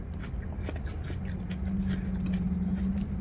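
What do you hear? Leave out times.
A few light clinks and clicks of a fork against a dish.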